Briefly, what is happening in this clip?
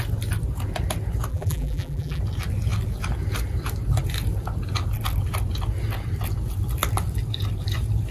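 Parma wallaby chewing pea shoots, with many small crunches and snips as it bites and tears off the stems. It is faint, over a steady low hum.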